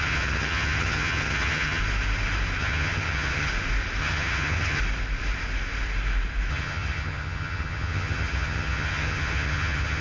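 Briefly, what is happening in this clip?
Wind rushing and buffeting over a helmet-mounted action camera on a moving Honda motorcycle, with the engine running steadily underneath.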